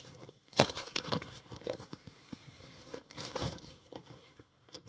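Crinkling and rustling of a vacuum cleaner bag's packaging being handled, with scattered small clicks and two louder spells, about half a second in and about three seconds in.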